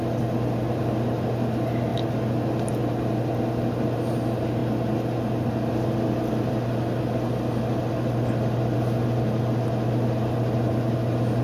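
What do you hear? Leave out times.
A steady low machine hum.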